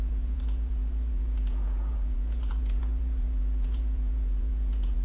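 Computer mouse clicking about five times, roughly a second apart, each click a quick double tick of button press and release, over a steady low hum.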